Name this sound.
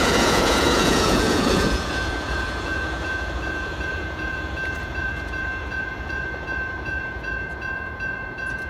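crossing bell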